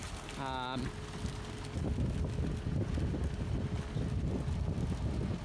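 Inside a tractor cab in heavy rain: a low, uneven rumble of the running tractor with gusty buffeting from wind and rain on the cab.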